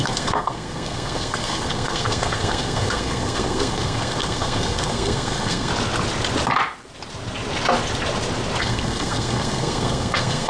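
Small metallic clicks and ticks of a screwdriver turning the side-plate screws of a Penn Senator 4/0 reel, over a steady background hiss. The screws are being started and partly tightened. The sharpest click comes about six and a half seconds in.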